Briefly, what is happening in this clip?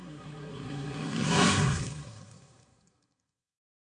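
A vehicle passes close by, rising to a peak and falling in pitch. After a short cut to silence comes the steady sound of riding a motorcycle.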